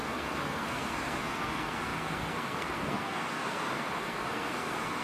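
Steady rumbling background noise with no distinct events, with a faint low hum for about a second midway.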